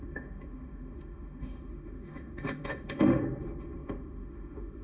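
Spray pump being fitted into the glass neck of a perfume bottle: a few light glassy clinks and ticks, then one sharp, loud click with a short ring about three seconds in.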